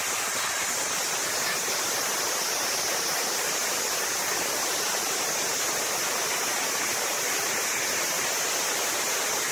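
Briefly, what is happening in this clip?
Wet abrasive blasting nozzle spraying water, grit and compressed air onto a steel armoured hull: a loud, steady hiss without a break.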